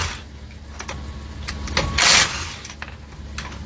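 Cordless DeWalt impact wrench hammering in three short bursts of about half a second, roughly two seconds apart, spinning off a car's wheel nuts. Light metallic clinks of the socket and nuts come between the bursts.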